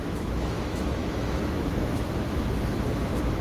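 Steady background noise with a low rumble and no distinct events: room tone.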